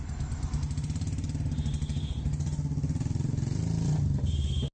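Royal Enfield Classic 350 Reborn's single-cylinder engine running loud through an aftermarket HK Mini Punjab exhaust, with a steady rapid pulse. It grows louder as the bike pulls away, then cuts off suddenly near the end.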